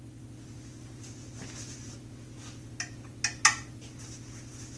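Metal parts clinking as the opened engine block is handled: three sharp clinks about three seconds in, the last the loudest, with soft rubbing of a shop rag and a steady low hum underneath.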